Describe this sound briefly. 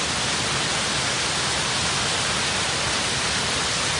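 Shiraito Falls' cascades rushing.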